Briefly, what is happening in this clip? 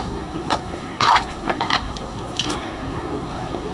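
Close-miked eating sounds.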